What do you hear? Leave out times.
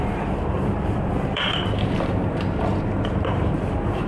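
Wooden rolling pin rolling back and forth over yeast donut dough on a board, a soft steady rubbing.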